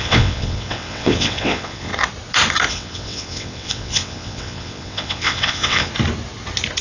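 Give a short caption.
Scattered plastic clicks, taps and rustles from handling a Panasonic Lumix DMC-FZ300 camera, turning it over with its battery and SD card door open and an SD card in hand.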